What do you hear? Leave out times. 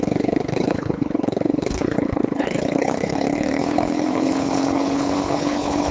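Small single-cylinder vertical-shaft engine running through a homemade heat-wrapped muffler.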